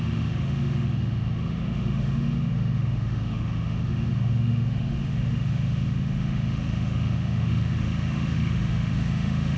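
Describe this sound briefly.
Stand-on commercial zero-turn mower running steadily under load as it mows.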